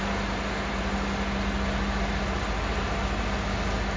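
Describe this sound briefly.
An engine running nearby.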